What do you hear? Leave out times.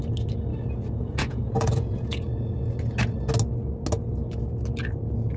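Eggs being cracked into a stainless steel saucepan: a series of sharp taps and clicks as the shells are knocked and broken open, several in close pairs, over a steady low hum.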